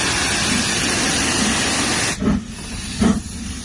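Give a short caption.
LMS Black 5 steam locomotive pulling away with a train.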